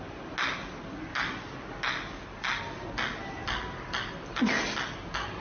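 A plastic ping-pong ball bouncing on a hard tiled floor: about a dozen sharp ticks, coming faster and faster as the ball settles.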